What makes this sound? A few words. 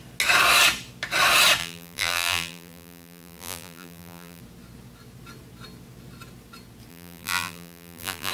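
file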